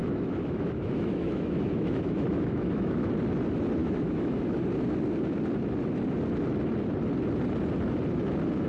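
Steady rumble of a car driving along a city street: road and engine noise that stays level throughout.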